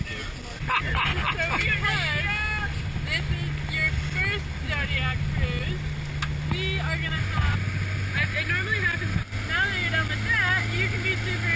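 60 hp outboard motor on an inflatable boat running steadily from about a second in, settling to a lower pitch about seven seconds in, with water rushing past and voices talking over it.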